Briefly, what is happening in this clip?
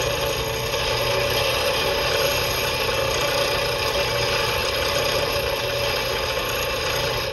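Bench grinder running while a steel cold chisel is sharpened against its wheel.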